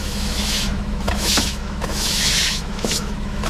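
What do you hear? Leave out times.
An engine runs steadily.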